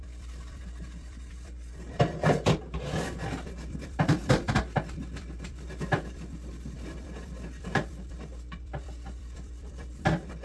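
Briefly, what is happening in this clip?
Glass baking dish and dishes knocking and clinking in a stainless steel sink as they are handled and scrubbed, in scattered clatters, over a steady low hum.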